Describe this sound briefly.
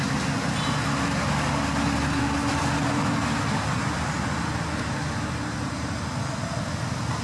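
A road vehicle passing.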